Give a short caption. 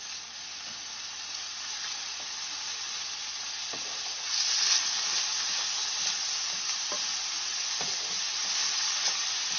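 Ground beef sizzling in a frying pan with no oil added, cooking in its own rendering fat.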